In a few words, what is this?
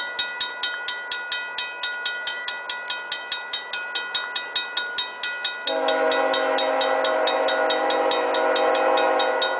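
crossing bell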